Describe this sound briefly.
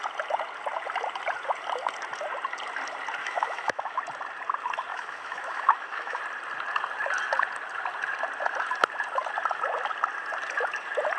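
Water in a trout rearing tank.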